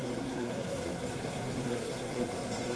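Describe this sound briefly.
A steady, faint hum made of several held tones, like running machinery or mains hum.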